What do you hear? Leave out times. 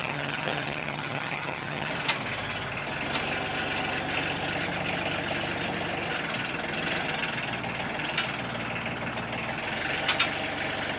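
Compact tractor engine running as the tractor is driven and maneuvered.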